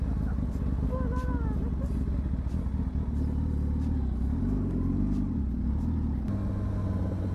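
A Kawasaki sport motorcycle's engine running at road speed, heard from the rider's seat. The engine note dips and changes a little past the middle, then runs steadily again.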